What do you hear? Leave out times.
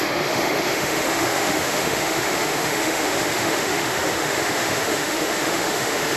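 Muddy floodwater rushing down a river channel: a loud, steady rush of water.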